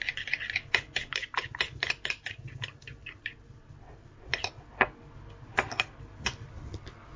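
A utensil beating an egg-yolk glaze in a small bowl: rapid clicking taps against the bowl for about three and a half seconds, then a few slower scattered taps.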